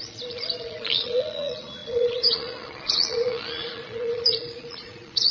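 Birds chirping: short, sharp chirps repeat over a lower whistling note that comes and goes. The sound cuts off suddenly just before the end.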